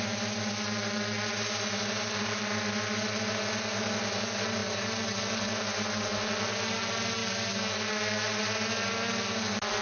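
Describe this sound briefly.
An octocopter's electric motors and propellers whirring steadily.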